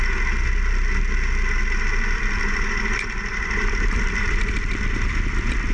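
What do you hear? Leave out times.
Harley-Davidson Ironhead Sportster XL1000's air-cooled V-twin running under way, heard from a tank-mounted camera over steady wind and road rush. The engine note drops and rises several times as the rider eases off and accelerates.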